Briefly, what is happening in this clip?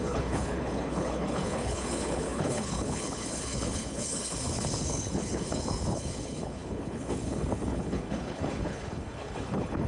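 Open trolley car of the Sagano Scenic Railway running on its TR209 bogies: a loud, continuous rumble of wheels on rail with rail-joint clacks.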